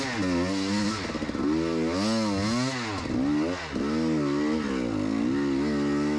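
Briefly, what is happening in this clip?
Enduro motorcycle engine under load on a trail, revving up and down again and again as the throttle is worked.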